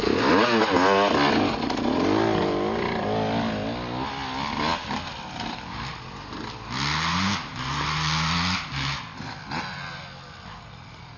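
Enduro dirt bike engine revving hard as the bike pulls away, its pitch rising and falling again and again through the gears. The engine note fades as the bike rides off into the distance near the end.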